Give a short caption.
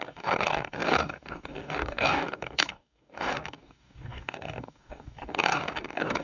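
Bursts of rattling and scraping handling noise from a paintball marker and the camera mounted on it, jostled about while being carried, with many small clicks in among them.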